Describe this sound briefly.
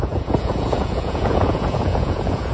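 Small waves breaking and washing up a sandy beach, mixed with wind buffeting the microphone, a low, uneven rumble.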